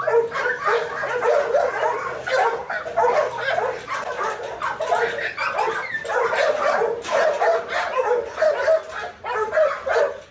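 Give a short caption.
Kennelled dogs yipping, whining and barking in a near-continuous stream of short cries.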